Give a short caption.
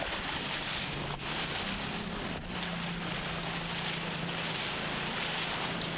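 Wind on the microphone and rushing water from a boat under way.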